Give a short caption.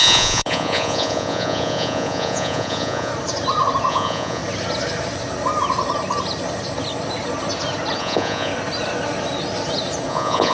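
Outdoor garden ambience of birds calling over a steady high-pitched insect drone.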